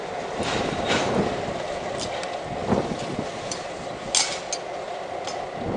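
Diesel locomotive passing slowly at close range, its engine running steadily, with irregular sharp clicks and clanks from the wheels and running gear on the rails.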